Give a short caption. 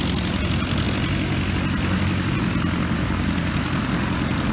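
Single-engine propeller light aircraft taxiing past, engines running steadily at low power.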